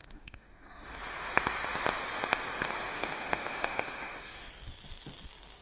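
Vape coil in a Druga rebuildable dripping atomiser firing on freshly dripped e-liquid during a long draw. The juice sizzles and crackles with many sharp pops for about three and a half seconds, then stops.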